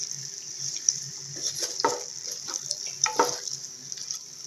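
A spatula stirring boiled eggs, sliced onions and thick masala in a kadhai, with irregular scrapes against the pan over a light, steady frying sizzle.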